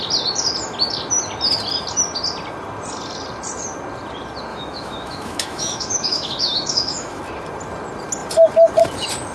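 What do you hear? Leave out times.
Caged canaries chirping and twittering in short trilling bursts.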